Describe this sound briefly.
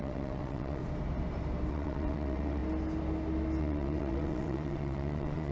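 Mercedes-Benz O405N1 city bus engine idling while the bus stands still, heard inside the passenger saloon.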